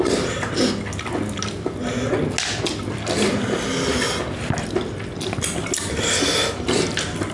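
Eating with the hands: fingers mixing and squeezing rice on plates, with chewing and lip smacks, heard as many short irregular clicks and smacks.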